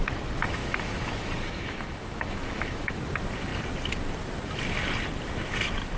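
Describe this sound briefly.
Footsteps through a shallow, rocky stream: scattered clicks and knocks of shoes on stones.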